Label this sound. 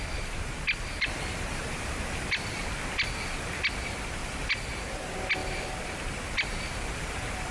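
woodpecker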